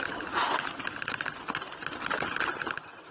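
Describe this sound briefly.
Mountain bike rattling and clicking as it rolls over a rough dirt trail.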